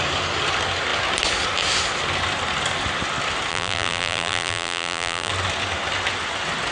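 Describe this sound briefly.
Märklin H0 model passenger train rolling past on the track: the mechanical running noise of the E 424 locomotive, which has no sound module, and its coaches' wheels.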